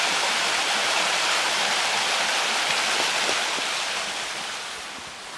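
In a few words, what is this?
river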